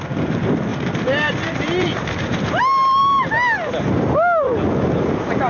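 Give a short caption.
Voices calling out and whooping in short bursts.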